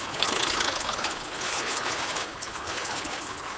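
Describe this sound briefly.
Miniature concrete mixer's drum turning on its small electric motor and gear, with wet concrete churning and sliding out of the drum.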